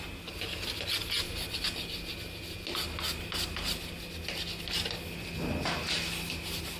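A small vinegar-dipped brush scrubbing stains on a dishwasher, in short irregular scratchy strokes.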